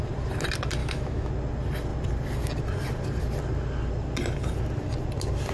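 A quick cluster of sharp clicks and taps about half a second in, and a few more near the end, over a low steady hum.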